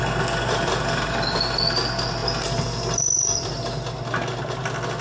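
Harbor Freight 8-inch belt-driven bench drill press running steadily with a low motor hum while a twist drill bores into a block of wood. A high squeal rises in pitch as the bit cuts and is loudest a little over three seconds in; the press does not bog down.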